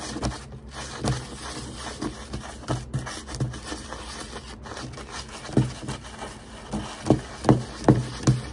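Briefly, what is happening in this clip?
A glass muller grinding pigment on a glass plate.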